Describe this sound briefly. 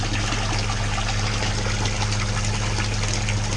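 Water spraying from a PVC pipe and splashing into a pool pond. The sound is a steady, even splashing, with a steady low hum underneath.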